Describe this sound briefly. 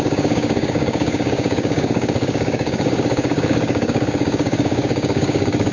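A jukung outrigger boat's engine running loud and steady while the boat is underway.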